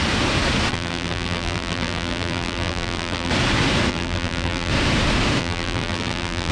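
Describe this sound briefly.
Heavy rain pouring steadily during a severe thunderstorm.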